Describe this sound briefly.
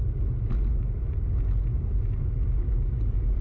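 Steady low rumble of wind buffeting a bike-mounted camera's microphone while riding.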